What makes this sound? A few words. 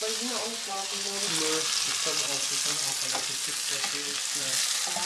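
frying food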